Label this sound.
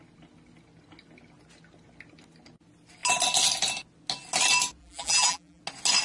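ice cubes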